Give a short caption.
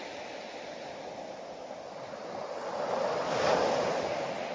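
Small waves breaking and washing up a sandy beach.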